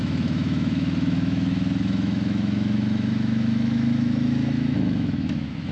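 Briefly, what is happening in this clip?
Harley-Davidson Breakout 117's Milwaukee-Eight 117 V-twin running through a Vance & Hines Eliminator 300 slip-on exhaust while riding.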